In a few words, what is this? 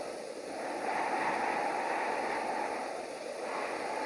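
rushing noise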